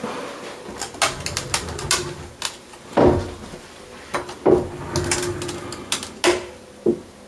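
Bifold closet door opened by hand: a series of light clicks, then several sharp knocks as the panels fold, the loudest about two and a half seconds in.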